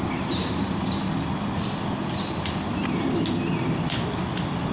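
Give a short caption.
Steady shrill chorus of insects in the woods.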